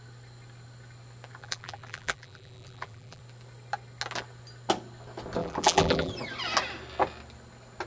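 Close clicks and knocks of a camcorder being handled, then a sliding screen door rattling and scraping open about five and a half seconds in, the loudest part.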